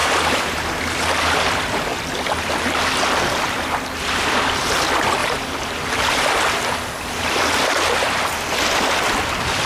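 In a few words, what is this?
lake waves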